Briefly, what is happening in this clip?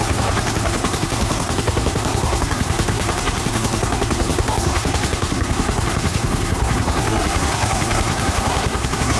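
Helicopter rotor sound.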